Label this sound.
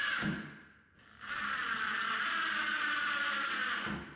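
impact driver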